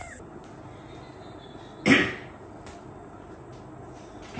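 A rooster's crow trails off just after the start; about two seconds in comes one short, loud animal cry.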